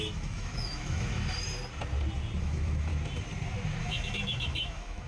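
Screws being driven one after another into a Canon G2770 inkjet printer's casing during reassembly: a low whirring hum, stronger about one and a half seconds in, and a quick even run of clicks about three and a half seconds in.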